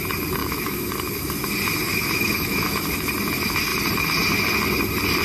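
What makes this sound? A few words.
wind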